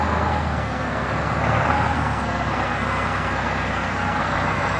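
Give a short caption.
Case International 885 tractor's diesel engine running steadily.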